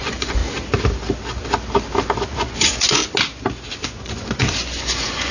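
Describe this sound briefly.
Hands handling and working at the plastic case of a Zotek ZT203 pen-type multimeter to get its battery cover open: scattered clicks, scrapes and rubbing of skin on plastic.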